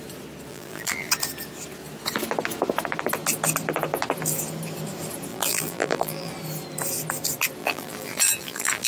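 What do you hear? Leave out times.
Small hand tools scraping and clicking against sand and brick while a miniature foundation is levelled and covered with mortar.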